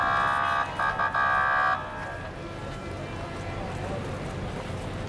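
A vehicle horn sounding in four blasts of one steady chord for about two seconds, over continuous street and crowd noise.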